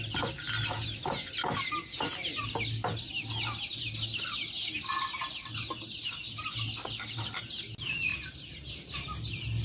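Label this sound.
knife chopping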